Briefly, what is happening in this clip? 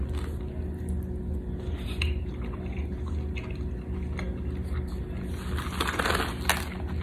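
Boiled crawfish being peeled and eaten close to the microphone: shells cracking and tearing under gloved fingers, with sucking and chewing, in scattered short crackles and a few louder bursts. A steady low hum runs underneath.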